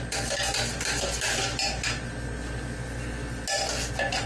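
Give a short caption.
An emptied tin can of coconut milk tapping and clinking against the rim of a stainless steel pot as the last of the milk is knocked out. The clinks come in irregular clusters.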